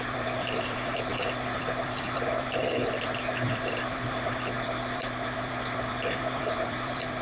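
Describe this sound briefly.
Steady low electrical hum with faint, irregular small clicks and crackles over a background hiss.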